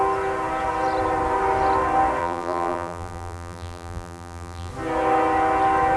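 Freight locomotive's multi-chime air horn sounding two long blasts, the first ending about two and a half seconds in and the second starting about two seconds later, over a steady low rumble.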